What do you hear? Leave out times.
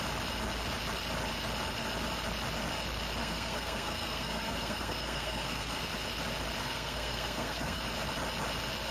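Motorcycle engine running at highway cruising speed, heard from a moving bike, mixed with wind rush; the sound holds steady.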